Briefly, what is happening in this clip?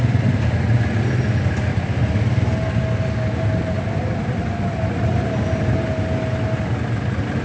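Low, steady rumble of motorcycle and truck engines idling and running slowly on a petrol station forecourt.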